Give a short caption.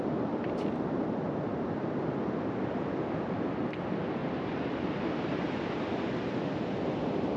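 Steady rush of sea surf breaking on a beach, mixed with wind on the microphone.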